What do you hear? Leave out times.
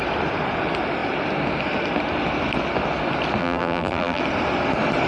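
Steady rush of rain and muddy runoff water at a blocked culvert drain, with scattered sharp ticks of drops striking.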